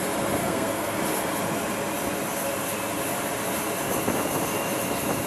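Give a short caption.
Jet aircraft engines running on a carrier flight deck.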